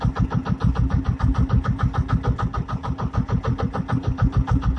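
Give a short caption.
Small inboard engine of an outrigger fishing boat running steadily, with fast, even firing pulses.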